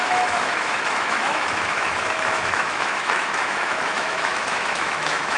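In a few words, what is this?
applause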